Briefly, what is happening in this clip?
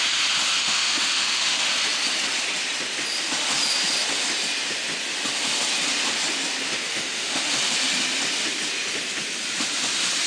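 SNCF BB 9200 class electric locomotive hauling a train of passenger coaches past, with the steady rumble and clatter of wheels over rail joints and points.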